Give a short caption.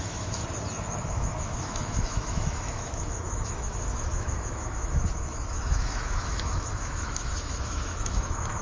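An insect trilling steadily, a high, fast-pulsing buzz that never lets up, over a low rumble of wind on the microphone.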